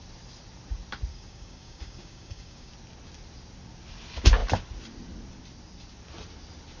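A few soft thumps and a rustle on a carpeted floor as a cat plays with a feather toy and flops down beside it. Two light thumps come early, and a much louder thud comes about four and a half seconds in.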